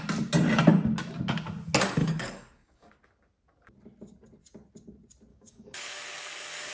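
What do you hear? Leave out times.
M6 stainless steel threaded rods being handled on a workbench.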